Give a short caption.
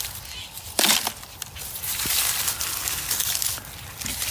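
Hands rummaging through dry grass and dead plant debris full of small plastic litter: rustling and crinkling.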